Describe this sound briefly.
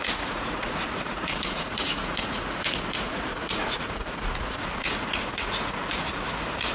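Chalk writing on a blackboard: irregular sharp taps and short scratches as letters are written.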